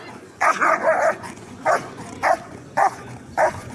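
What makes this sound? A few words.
dog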